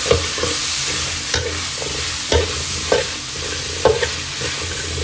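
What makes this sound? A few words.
wok stir-frying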